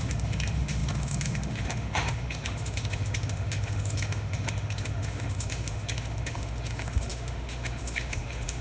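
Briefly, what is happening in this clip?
Dogs lapping thick squash and chicken soup from a stainless steel bowl, with quick wet licks.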